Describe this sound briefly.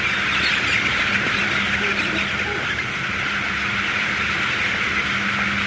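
A packed flock of thousands of young broiler chickens peeping together in a dense, steady chatter.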